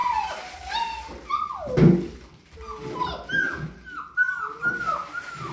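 Young puppies, about five and a half weeks old, whining and whimpering: high drawn-out whines early on, a louder cry about one and a half seconds in, then a run of about seven short rising-and-falling whines.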